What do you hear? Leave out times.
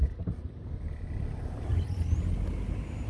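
Street ambience: a steady low rumble of traffic and wind on the microphone.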